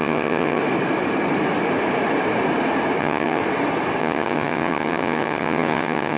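Moscow metro train moving along the station platform: a steady, loud rumble of wheels and running gear with a faint high whine over it.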